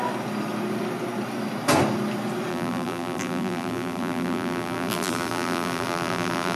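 A steady low hum with one sharp knock about one and a half seconds in.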